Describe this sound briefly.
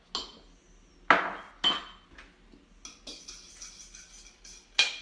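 Measuring spoons and a fork clinking and tapping against a plastic mixing bowl and countertop while dry ingredients are measured and mixed.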